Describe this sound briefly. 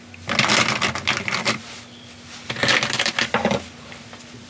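Metal paint tubes being handled and picked through on a wooden table, clicking and crinkling in three short bouts, over a faint steady hum.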